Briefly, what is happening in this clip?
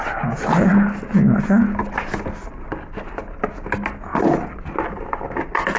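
Cardboard packaging and a clear plastic blister tray being handled and pulled open: a run of crinkles, scrapes and sharp clicks.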